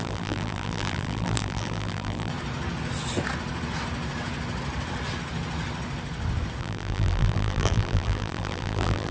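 A steady low machine hum in the room, with a few soft knocks and rustles of handling about seven to eight seconds in.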